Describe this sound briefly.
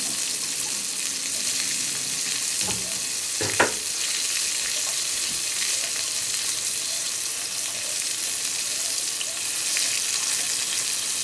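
Vegetable slices shallow-frying in oil in a small frying pan: a steady sizzle.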